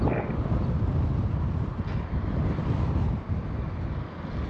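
Low rumble of a Škoda Rapid car on the move, with wind buffeting the microphone; it swells about a quarter second in and dips briefly twice towards the end.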